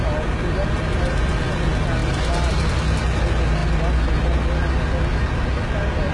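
Steady low rumble of a running vehicle or nearby traffic, a little stronger about halfway through, with faint indistinct voices in the background.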